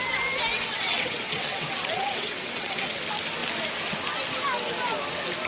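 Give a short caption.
Steady splashing and running water from a splash ride's pool and water jets, with many distant voices of riders and onlookers calling out.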